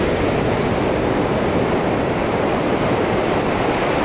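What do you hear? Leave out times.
Ocean surf breaking and washing up a shingle beach: a steady rush of waves that swells and eases gently as the sets come in.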